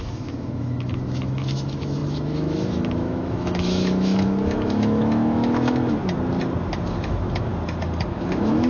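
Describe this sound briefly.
BMW X3 M40i's 3.0-litre twin-scroll turbocharged straight-six pulling through the gears.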